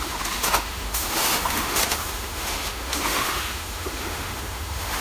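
Small waves of a calm sea lapping on a pebble shore, in several soft washes a second or so apart, over a steady low rumble.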